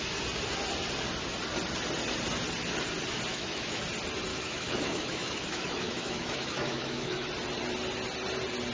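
Bottle-filling-line machinery running, with clear plastic bottles fed through a bottle unscrambler: a steady rushing machine noise with a faint low hum underneath.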